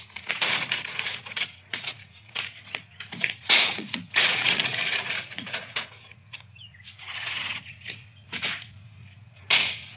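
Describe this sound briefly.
Horse hooves and boot footsteps on hard-packed ground.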